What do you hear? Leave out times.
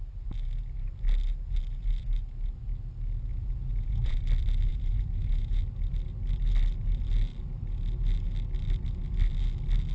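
Car driving, heard from inside the cabin.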